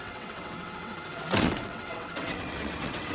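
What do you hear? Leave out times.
McNeilus ZR automated side-loader garbage truck on a CNG Peterbilt 520 working its lift arm.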